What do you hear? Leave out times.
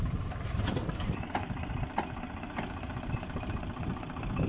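Tractor diesel engine running under load.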